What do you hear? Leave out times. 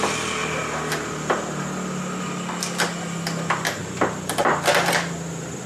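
Sticky adhesive tape being picked, peeled and scraped off the top of a vinyl window sash by hand, making scattered short clicks and scratches.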